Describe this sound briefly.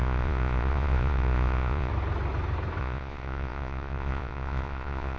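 Small tractor's engine running steadily as it drives slowly through floodwater.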